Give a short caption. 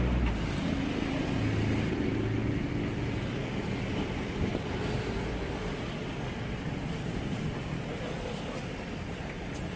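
Street traffic running steadily.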